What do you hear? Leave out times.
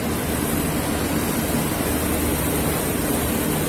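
Oxy-fuel brazing torch hissing steadily as it heats the copper discharge-line joint on a scroll compressor to unbraze it, with a low steady hum underneath.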